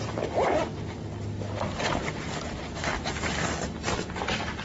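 Rustling of a soft fabric carrying case and light clicks and taps of plastic camera accessories being handled and set on a table.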